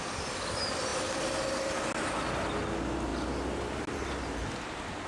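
A motor vehicle driving past on the road: engine and tyre noise swell to their loudest about two seconds in, then fade away.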